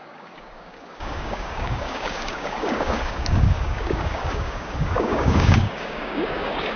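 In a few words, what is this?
stream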